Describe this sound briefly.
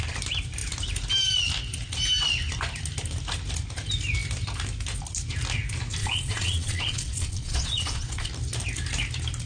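Light rain pattering and dripping on twigs and leaf litter, with small birds singing in short, scattered phrases.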